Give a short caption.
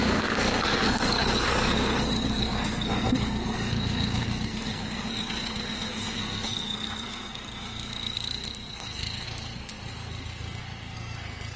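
Off-road 4x4 engines running at low speed on a rough forest track.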